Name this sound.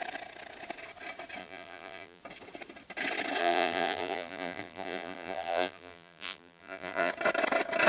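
oil pan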